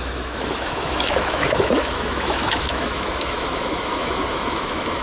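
Shallow river running steadily over a stony bed, with a few faint clicks.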